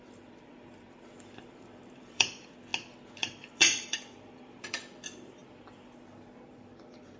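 A metal knife and fork clinking and scraping on a glass plate while cutting food: a run of about seven sharp clinks from about two and a half to five seconds in, over a low steady hum.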